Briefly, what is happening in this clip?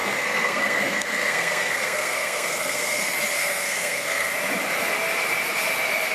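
Passenger train passing close by: the steady running noise of the wheels on the rails, with a thin high whine that rises slightly in pitch.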